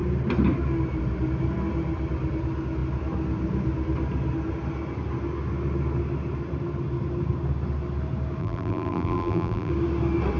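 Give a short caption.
Komatsu hydraulic excavator running steadily while digging soil.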